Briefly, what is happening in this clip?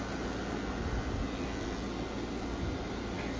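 An electric pet-grooming motor running steadily with a constant whir.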